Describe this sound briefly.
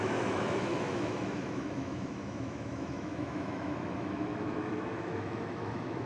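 Diesel intercity coach bus pulling away, its engine and loud exhaust running strong and slowly fading as it drives off, with faint engine tones rising and falling.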